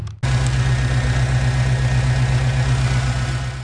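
An early Ford Bronco's engine idling steadily, running on a newly fitted MSD 6A multiple-spark ignition box. The sound cuts in suddenly about half a second in and fades out near the end.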